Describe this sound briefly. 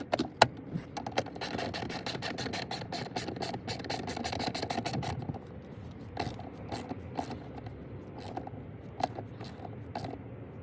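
Ratchet wrench clicking as the seat belt anchor bolt is run back in.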